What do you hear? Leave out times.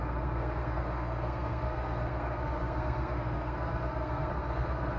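Ursus C-385 tractor's four-cylinder diesel engine running steadily while driving, heard from inside the cab.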